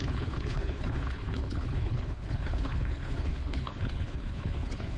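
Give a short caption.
Wind buffeting the microphone of a camera riding along on a moving bicycle, over the steady rolling of tyres on a dirt trail strewn with dry leaves, with small clicks and rattles from the bumps.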